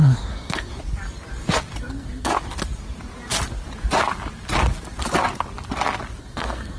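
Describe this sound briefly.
Footsteps of someone walking on a dry path of dirt, stones and dry grass, a steady walking pace of short crunching steps.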